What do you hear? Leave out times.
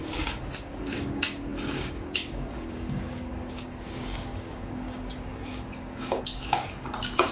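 Eating chips soaked in pickle juice: a metal spoon clicking and scraping in a plastic tub, with chewing, heard as scattered faint clicks.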